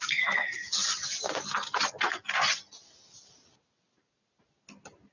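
Rustling and handling noise close to a microphone for about two and a half seconds, then two quick clicks near the end.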